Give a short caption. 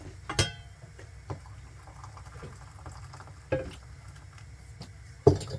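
Enamel kettle and teapot being handled on a gas hob and a wooden counter: a few sharp clinks and knocks.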